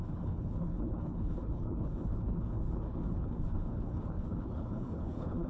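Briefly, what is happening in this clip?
Road and engine noise of a car driving on a highway, heard from inside the cabin through a dashcam.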